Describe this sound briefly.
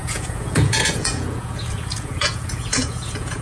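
Forks clinking against a ceramic plate as noodles are picked up: a handful of separate light clinks.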